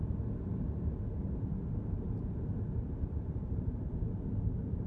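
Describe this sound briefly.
Steady, deep road noise inside a moving car's cabin: tyres rolling on the road surface with the engine's rumble underneath, even throughout.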